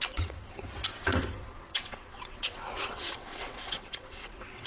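Close-miked eating sounds as ramen noodles and stew are eaten with metal chopsticks: a string of short, irregular clicks and mouth smacks, with a few soft slurps.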